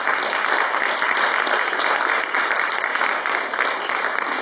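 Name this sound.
applause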